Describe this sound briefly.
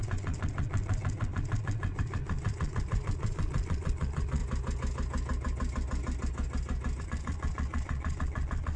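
Field-Marshall tractor's single-cylinder two-stroke diesel engine running at idle, with a rapid, even beat.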